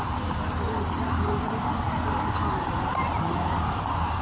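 Steady low rumble of outdoor background noise with faint distant voices, and one sharp click about three seconds in.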